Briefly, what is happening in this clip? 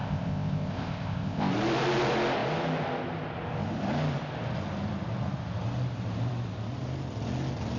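Monster truck engines running and revving hard, the pitch rising and falling throughout.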